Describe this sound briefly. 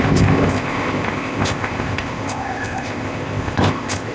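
Rear-loading garbage truck's engine running steadily.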